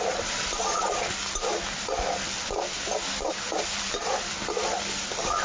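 Prawns frying in mustard oil in a metal kadai, sizzling steadily, while a flat metal spatula stirs them around the pan with repeated scrapes and light knocks against the pan.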